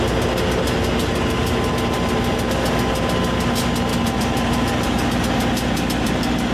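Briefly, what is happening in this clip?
Diesel engine of a Norfolk Southern track test car idling steadily with a fast, even beat as the slow-moving geometry train comes to a stop.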